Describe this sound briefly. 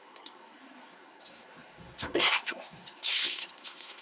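Packaging being handled and torn open around an autographed baseball: a few faint clicks.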